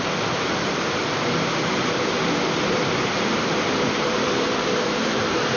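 Steady rushing of water from the hotel atrium's ornamental pool water feature, an even hiss with no breaks.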